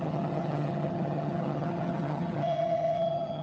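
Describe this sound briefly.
Crew boat's Detroit Diesel engines running steadily.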